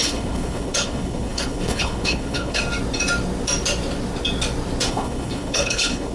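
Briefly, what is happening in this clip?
A whisk clicking and scraping against a glass measuring pitcher as thick corn batter is scraped out of it, in irregular light taps.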